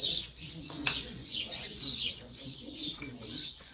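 Birds chirping in the background: short, high, falling notes repeated about twice a second. A single sharp click sounds about a second in.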